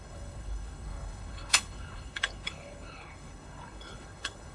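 A few sharp clinks of a metal spoon and fork against a serving bowl as food is scooped up. The loudest comes about one and a half seconds in.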